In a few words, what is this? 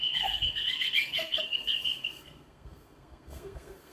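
whistle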